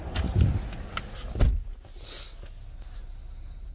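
Knocks and rustling of someone climbing into a car's driver's seat, ending in one loud, deep thump about one and a half seconds in, then quiet cabin background.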